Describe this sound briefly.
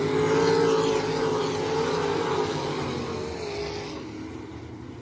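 Field of dirt-track race cars running a heat race, their engines rising and falling in pitch.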